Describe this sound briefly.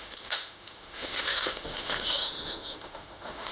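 A square sheet of origami paper rustling and crinkling as it is handled, folded into a triangle and creased by hand.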